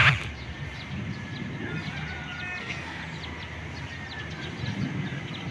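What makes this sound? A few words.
rooster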